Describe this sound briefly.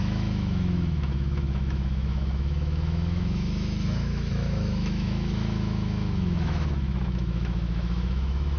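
Ford Ka engine pulling the car up a steep dirt track, its pitch rising and falling again and again as the throttle is worked. The engine has a persistent misfire and lacks power: a new fuel pump did not cure it, and a mechanic suspects a bad ignition coil.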